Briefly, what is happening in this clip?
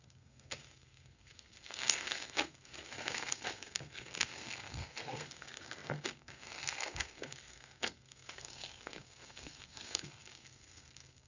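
Hands squishing and kneading glossy slime mixed with foam beads, sprinkles and glitter: irregular crackling and clicking that comes in uneven bursts.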